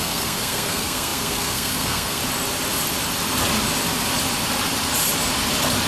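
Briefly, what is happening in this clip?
Electric target-retrieval carrier running along its overhead track, bringing the paper target back up the shooting lane: a steady mechanical whir.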